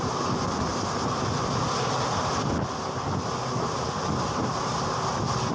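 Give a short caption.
Express passenger train running at speed, heard from an open coach door: a steady rumble of wheels on rail and rushing air.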